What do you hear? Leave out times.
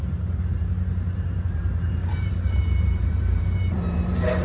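MARC MP36PH-3C diesel locomotive and bilevel passenger cars passing close at speed: a steady low engine drone under rumbling wheel-on-rail noise.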